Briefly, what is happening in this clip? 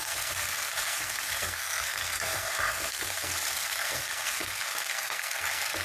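Fried battered cauliflower sizzling in sauce in a pan on a gas flame, stirred and tossed with a wooden spatula that scrapes and knocks against the pan in short, irregular clicks over a steady sizzle.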